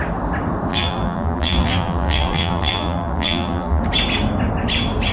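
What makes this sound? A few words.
robin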